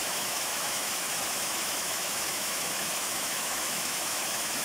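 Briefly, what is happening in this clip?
Garden waterfall pouring steadily down a stepped cascade of stacked stone rocks and splashing into a pond below.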